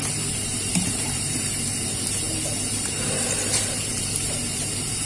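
Steady faint hiss with a few soft clicks, about a second in and again about three and a half seconds in, as chopsticks lift noodles from a ceramic bowl.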